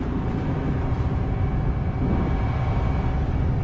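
John Deere S540 combine harvesting corn: engine, corn head and threshing system running steadily under load, with a faint steady whine over the machine noise.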